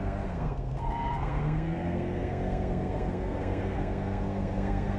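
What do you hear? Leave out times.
Drift cars sliding on a track: engines revving up and down as the drivers work the throttle through the slide, with tyres squealing. The sound changes abruptly a few times as it switches from one car to another.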